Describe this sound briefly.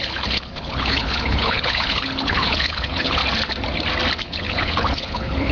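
Water splashing and sloshing as a dog wades and paws around in a shallow plastic kiddie pool, with many irregular splashes.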